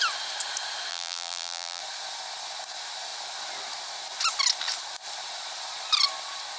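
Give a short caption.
Scattered small clicks and light metallic taps as brass and aluminium parts of a model tractor and its engine are handled and fitted together by hand, over a steady faint hiss.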